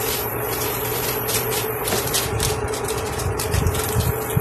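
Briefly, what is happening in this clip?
Meat sizzling and crackling in its juices in a pot on an induction cooktop, over the cooktop's steady fan hum.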